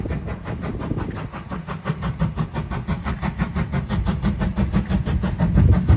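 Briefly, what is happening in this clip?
LMS Ivatt Class 2MT 2-6-0 steam locomotive working a train.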